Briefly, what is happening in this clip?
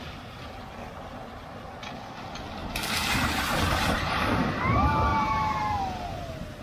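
Cars driving through shallow floodwater at a road ford.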